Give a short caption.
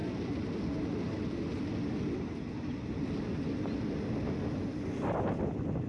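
Moving passenger train heard from an open window: a steady rumble of the wheels on the track.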